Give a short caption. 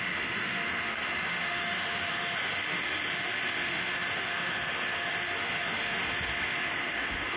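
6x5-inch DC solar water pump running steadily: an even motor whine and hum, with a few sharp clicks along the way.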